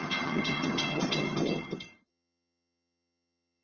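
Light rail level-crossing warning bell ringing in quick, even strikes, about four a second, over a low rumble; it cuts off abruptly about two seconds in.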